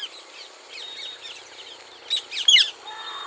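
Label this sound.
parakeet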